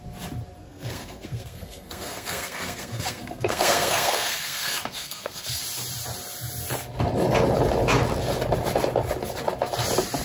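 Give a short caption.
Paint-pour spinner turning a freshly poured tile.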